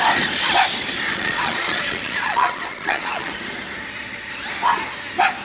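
Electric ARRMA RC car running across the dirt, its motor and tyres fading as it drives away. A dog barks in short yips several times throughout.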